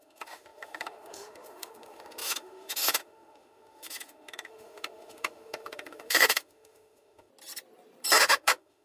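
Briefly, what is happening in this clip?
Cordless drill driving screws into 18 mm plywood shelf partitions in short, sudden bursts, with knocks and clicks of the tool and boards between them.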